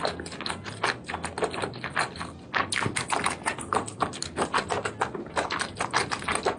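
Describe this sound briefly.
Close-miked chewing of spicy sauced seafood.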